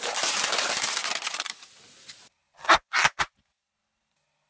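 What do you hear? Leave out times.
Plastic objects being crushed under a car tyre.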